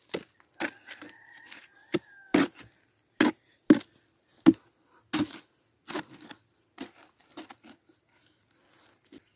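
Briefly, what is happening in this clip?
A long-handled tool jabbing and chopping at the rotten core of a hollow dead buri palm trunk section.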